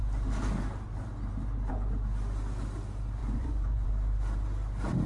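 A cat scrabbling into a cardboard box, with a few soft rustles and bumps and one sharp thump about five seconds in, over a steady low hum.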